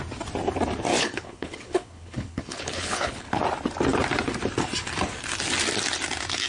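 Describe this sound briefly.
Thin white packaging wrap crinkling and rustling in the hands as an item is lifted out of a cardboard box and unwrapped, with irregular crackles throughout.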